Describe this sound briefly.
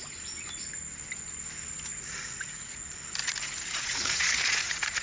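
Swamp ambience: a steady high insect drone with a bird's short chirping phrases.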